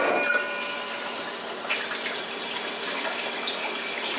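Kitchen tap running steadily into a sink, after a sudden clatter at the very start.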